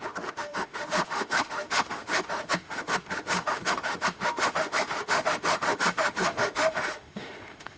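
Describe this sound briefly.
Hand saw cutting through a log: a few hesitant starting strokes.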